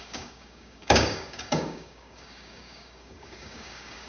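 Someone climbing stairs on aluminium underarm crutches: crutch tips and footsteps knocking on the stair treads. There are a couple of small clicks at the start, then two strong knocks about a second in, half a second apart.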